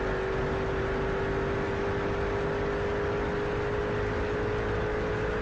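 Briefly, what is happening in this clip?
Jaguar F-Type's supercharged V8 heard from inside the cabin at high speed.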